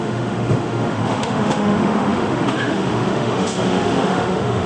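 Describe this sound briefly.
A long metal ladle working in a large steaming soup pot, with a few sharp clinks of metal and porcelain plates, over a steady rushing noise and low hum.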